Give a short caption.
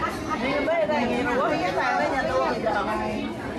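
Several women's voices talking over one another in casual group chatter.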